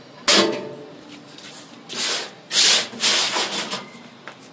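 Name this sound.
steel box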